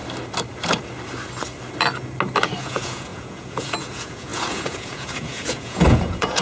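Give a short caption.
Scattered metal clicks and taps of a scrench being fitted to and turned on the bar nuts of a Jonsered chainsaw.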